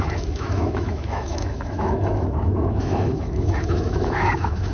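A German Shepherd puppy and another dog playing together: scuffling and short, scattered dog noises.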